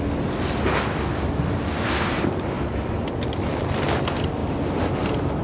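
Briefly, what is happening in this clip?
Hands working in a car's engine bay: jacket sleeves rustling, with scattered light clicks and scrapes of metal parts being handled. A faint low hum comes and goes in the background.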